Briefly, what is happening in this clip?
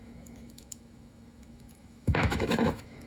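Sharp clicks and snaps of an automatic wire stripper working on a mains cord's wires. A faint steady hum follows.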